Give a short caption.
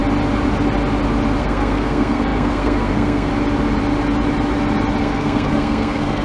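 Ultrasonic cleaning tank with immersible transducer plates running, giving a steady hiss and hum from the liquid with a strong low drone and several faint steady tones.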